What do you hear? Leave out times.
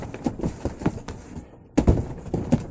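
Hands and forearms striking and sliding against the arms of a homemade, duct-tape-wrapped Wing Chun dummy.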